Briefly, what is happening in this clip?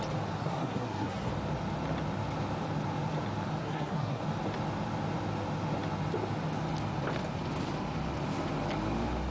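Cabin of a 1988 Isuzu Trooper on the move on wet roads: the engine runs steadily under a haze of tyre and road noise, with scattered sharp clicks.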